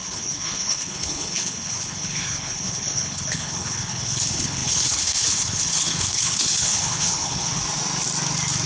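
Outdoor ambience: a steady high-pitched insect drone, with dry leaves crackling and rustling in short clicks under grooming macaques, loudest about two-thirds of the way in.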